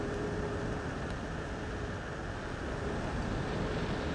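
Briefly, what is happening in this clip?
Hot air rework gun blowing steadily at close range onto a phenolic resin-bonded PCB, with a faint hum under the rush of air. A handful of sharp isolated clicks and pops break through as the heated board crackles and its layers begin to delaminate.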